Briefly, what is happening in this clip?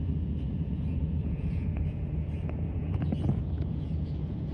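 Class 170 Turbostar diesel multiple unit running at speed, heard from inside the passenger carriage: a steady rumble from the underfloor diesel engine and the wheels on the rails, with a few light clicks and knocks.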